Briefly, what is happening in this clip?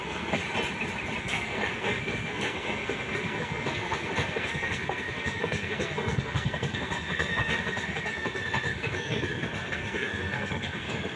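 Express passenger trains running at speed, heard from an open coach door: a steady rumble of steel wheels on the rails with clickety-clack over the rail joints.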